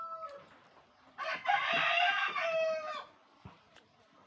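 A rooster crowing: a fainter crow ends about half a second in, then a loud crow starts about one and a half seconds in, lasts nearly two seconds and drops in pitch at its end.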